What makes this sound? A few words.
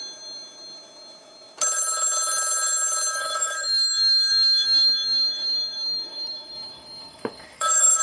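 telephone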